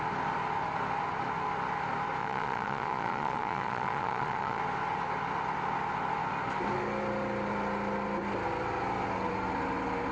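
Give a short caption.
High-pressure drain jetting machine running steadily as it pumps water through the hose into a clogged drain line, with a steady whine.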